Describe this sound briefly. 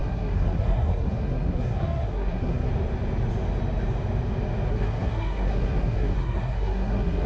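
Singapore MRT Circle Line train running between stations, heard from inside the carriage by the doors: a steady rumble and rolling noise.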